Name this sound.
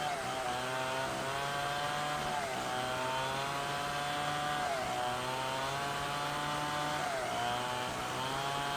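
chainsaw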